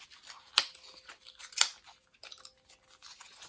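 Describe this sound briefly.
A small cardboard cosmetics box being handled and opened by hand.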